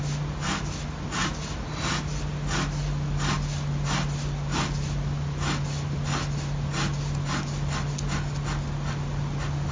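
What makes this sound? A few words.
pen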